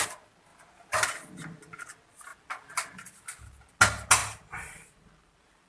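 Plastic clicks and knocks from a toilet cistern's plastic fill valve assembly being worked apart with a hand tool to remove a part: a handful of short, irregular clicks, with a louder pair about three and a half seconds in.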